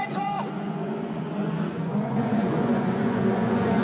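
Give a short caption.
A pack of four-cylinder speedway sedans racing on a dirt track, several engines running hard at once and rising and falling in pitch as the cars go through the corners.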